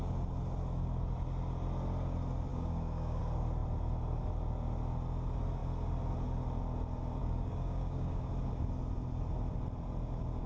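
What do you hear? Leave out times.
Polaris Sportsman 500 ATV's single-cylinder four-stroke engine running steadily under way, held at an even cruising pace.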